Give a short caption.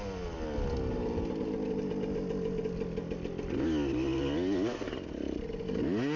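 1992 Honda CR125's 125cc single-cylinder two-stroke engine being ridden hard. The revs rise and fall over and over as the throttle is opened and shut, with sudden drops in pitch between the climbs.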